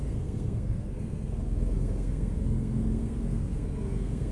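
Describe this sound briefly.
Steady low rumble of engine and road noise heard from inside a moving truck's cab while cruising.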